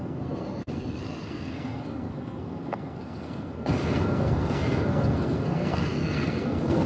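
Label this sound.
hair clippers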